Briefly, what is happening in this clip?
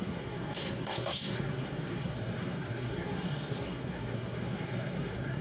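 A metal ladle clinking and scraping against a black steel wok while scooping out stir-fried minced pork.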